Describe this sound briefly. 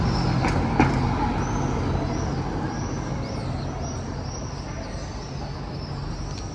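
Street traffic.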